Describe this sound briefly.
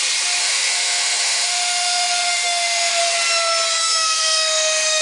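Electric router cutting into an oak slab: a steady high motor whine whose pitch sags and recovers as the bit bites into the wood.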